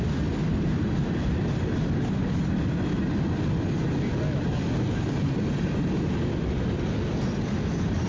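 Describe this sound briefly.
Freight cars of a mixed freight train rolling past: a steady, loud rumble of steel wheels on rail.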